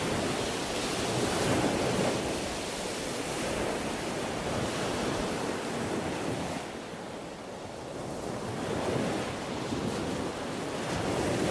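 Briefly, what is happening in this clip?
Ocean surf.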